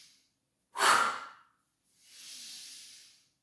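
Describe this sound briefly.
A woman breathing audibly in time with yoga arm sweeps.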